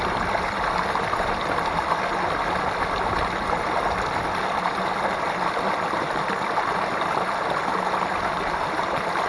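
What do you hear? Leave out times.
Small waterfall spilling over a mossy rock ledge into a pool, a steady rushing of water.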